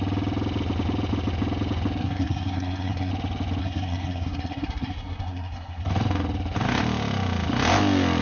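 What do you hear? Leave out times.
Single-cylinder four-stroke ESO motorcycle engine running and being blipped.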